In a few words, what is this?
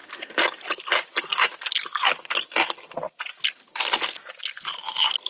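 chewing melon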